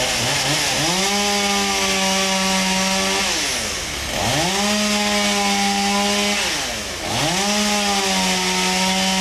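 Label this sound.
chainsaw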